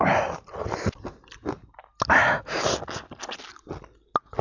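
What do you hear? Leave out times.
A person chewing and crunching food close to the microphone, in irregular bouts with short pauses.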